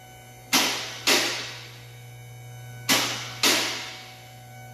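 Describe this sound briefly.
Two-post car lift raising a car.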